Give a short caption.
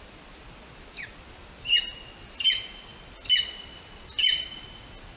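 Lesser spotted eagle calling: a series of five short, high yelps.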